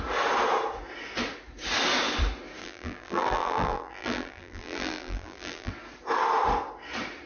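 A man breathing hard from exertion, with forceful, noisy breaths. Four stronger ones stand out and fainter breaths fall between them.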